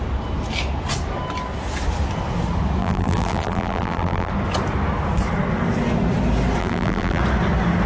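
A steady low mechanical hum, growing slightly louder, with a few short clicks and light knocks scattered through it.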